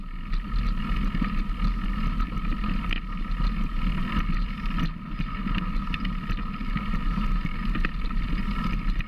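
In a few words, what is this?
vehicle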